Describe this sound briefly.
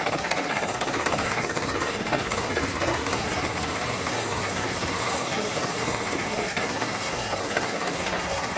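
Turbocharged diesel engine of a Mercedes-Benz MB800 truck idling steadily, heard up close from under the truck.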